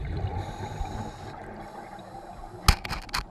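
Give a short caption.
Underwater sound picked up through a GoPro's waterproof housing: a muffled water rumble with repeated knocks, clicks and scrapes as an octopus grips and tugs at the camera with its arms.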